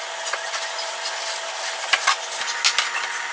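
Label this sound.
food containers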